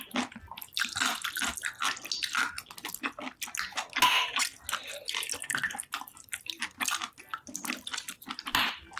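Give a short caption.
Close-miked eating: wet chewing and mouth sounds of a person eating rice mixed with spicy chicken soup.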